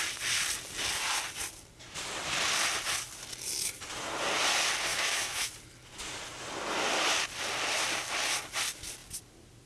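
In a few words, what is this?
cornstarch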